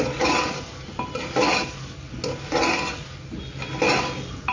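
Spoon scraping and stirring meat, onions and tomatoes against the bottom and sides of an aluminium pressure cooker, four strokes about a second apart, with a light sizzle of the food frying on high heat.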